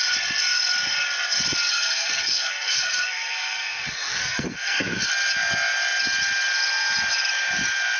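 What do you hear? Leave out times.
Bandsaw running and cutting a curve through a thick laminated blank of mixed hardwoods.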